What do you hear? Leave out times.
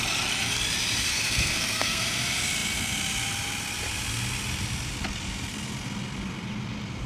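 Electric RC car on a 4S LiPo (OFNA DM-1) pulling away hard.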